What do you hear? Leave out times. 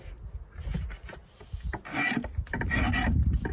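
Draw knife shaving black locust peg stock clamped in a shave horse: a series of rasping pull strokes of the blade along the wood.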